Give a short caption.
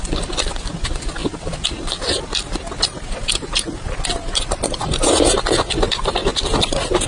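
Close-miked chewing and lip-smacking of a person eating braised chicken, many quick irregular wet clicks and smacks.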